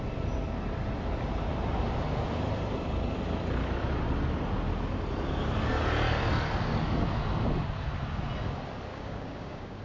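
A motor scooter passing close by: its engine and road noise swell to a peak five and a half to seven and a half seconds in, then fade, over a steady low traffic rumble.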